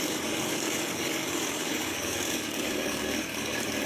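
Cotton candy machine running, its spinning head whirring steadily as it flings melted sugar out into fine floss threads.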